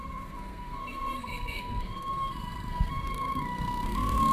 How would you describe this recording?
Ambulance voice, Various sounds on the street, Traffic Sound, Bicycle brake sound, Trumpet, Brakes sound, Footsteps, Bicycle Sound, Motor vehicle sound, Binaural recording, Zoom H6+ Soundman OKM II